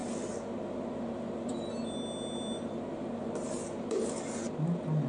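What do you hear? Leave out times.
Metal spoon clinking and scraping against a stainless steel mixing bowl while stiff meringue is scooped out.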